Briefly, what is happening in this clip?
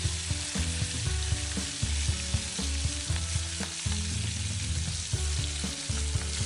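Whole climbing perch (koi fish) sizzling steadily as they fry in hot oil in a kadai, stirred and turned now and then with a metal spatula.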